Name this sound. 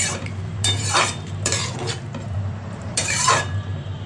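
stirring spoon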